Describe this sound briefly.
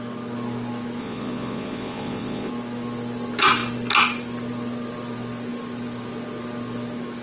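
Alaska AC-4152 52-inch ceiling fan's motor giving a steady electrical hum while its blades slow down.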